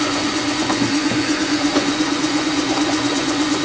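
Milling machine running steadily with an even hum, a 6 mm end mill turning in its chuck.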